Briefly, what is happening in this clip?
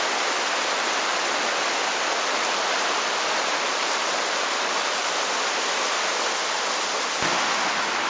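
Steady rushing of a fast mountain river swollen with snowmelt, running over rocks.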